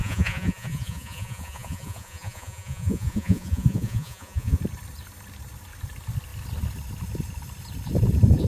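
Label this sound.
oil extractor pump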